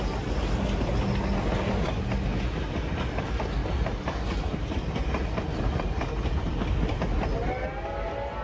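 Reading & Northern 2102 and 425 steam doubleheader passing, a steady rumble with the clatter of wheels on the rails. About seven and a half seconds in, a locomotive's steam whistle starts blowing a steady chord that rises slightly in pitch as it opens.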